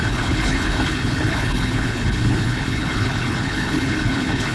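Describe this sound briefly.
Passenger train running along the track: a steady rumble of wheels and running gear.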